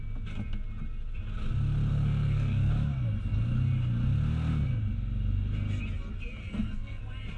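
Off-road vehicle engine running steadily, revved up and down several times in quick succession about two to five seconds in.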